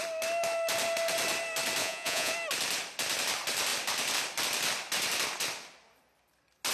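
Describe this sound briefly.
Automatic gunfire.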